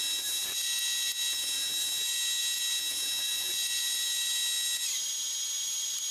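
Grizzly jointer-planer running with a steady high whine while a board is jointed across its cutterhead. A little after five seconds the whine glides down to a slightly lower pitch and settles.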